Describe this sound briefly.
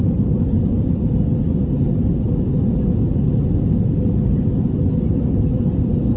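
Airbus A321 cabin noise in flight: a steady low roar of engines and rushing air, heard from inside the passenger cabin.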